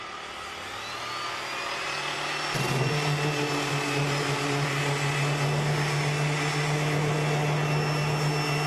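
Electric random orbital sander switched on: its motor spins up with a rising whine about half a second in, then runs steadily, becoming louder about two and a half seconds in. An air compressor runs steadily underneath as it charges its tank.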